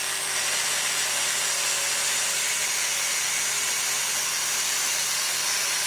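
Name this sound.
angle grinder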